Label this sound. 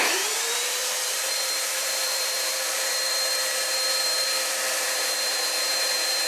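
chainsaw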